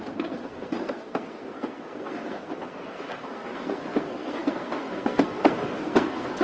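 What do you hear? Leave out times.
Steam train running along the line, heard from beside the locomotive: a steady clatter of wheels over the rails with many sharp clicks.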